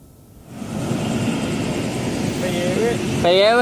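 Steady city road traffic noise, setting in about a second in after a brief quiet, with a voice starting near the end.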